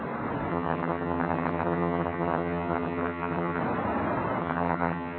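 Steady outdoor background noise: an even hiss-like rumble with no distinct events.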